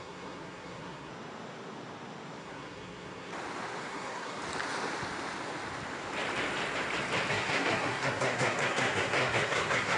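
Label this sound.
river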